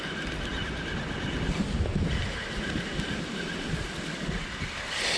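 Wind buffeting the microphone while a spinning reel is cranked to retrieve a lure, with a brief whoosh about five seconds in.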